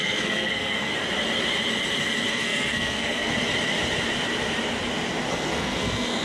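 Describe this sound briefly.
EMR Connect Class 360 Desiro electric multiple unit pulling away from the platform, its traction motors giving a whine that rises in pitch as it speeds up, with a few clicks of wheels over rail joints.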